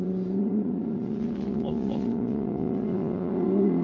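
Lexus LC 500's naturally aspirated 5-litre V8 with its stock exhaust, heard from inside the cabin. It runs at a steady pitch under way, then rises as the engine is pushed harder near the end.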